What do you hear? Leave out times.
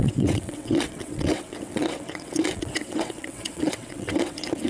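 Close-miked mouth sounds of a person chewing a mouthful of rice and chicken liver curry: a run of wet smacks and clicks.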